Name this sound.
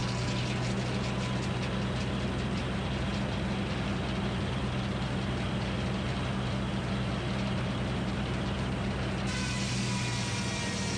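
circular sawmill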